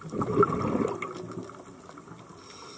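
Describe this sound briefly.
Scuba diver breathing through a regulator underwater.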